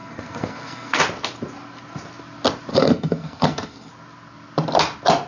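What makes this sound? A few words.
EV charging connector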